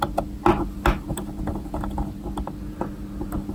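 Light clicks and taps of fingers and a screwdriver working the screws of a small mechanical watch movement in its holder: two sharper knocks about half a second in, then a run of faint ticks.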